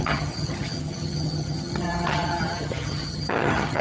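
Crickets chirring steadily at night. Near the end comes a sudden loud rushing burst, and about halfway there is a short pitched call.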